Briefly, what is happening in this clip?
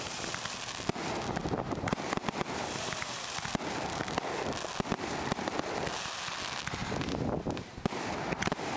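Fireworks going off in a dense, continuous barrage of bangs and crackles.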